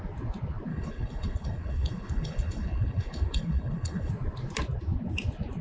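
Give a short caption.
Light, irregular clicks from jogging the CNC saw's Z axis down in small steps on the pendant, to touch the arbor onto a dial indicator.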